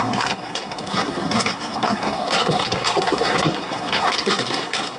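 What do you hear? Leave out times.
Irregular clicks and knocks from fishing tackle and gear being handled in a small open boat, over a steady background of water and wind noise.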